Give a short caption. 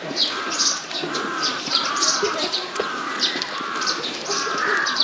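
Small birds chirping: a busy run of short high notes.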